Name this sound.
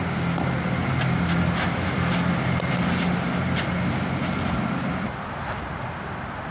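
engine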